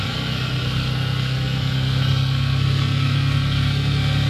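Yamaha R3's parallel-twin engine running at a steady pitch while the motorcycle cruises, with a steady hiss over it.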